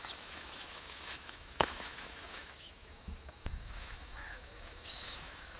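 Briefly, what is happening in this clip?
Steady high-pitched drone of insects in the field vegetation, unbroken throughout.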